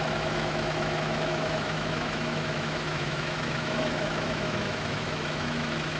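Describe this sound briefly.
Motor vehicle engines idling, a steady low hum that holds level throughout.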